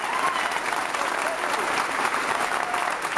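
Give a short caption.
Large audience applauding steadily, with a few voices calling out over the clapping.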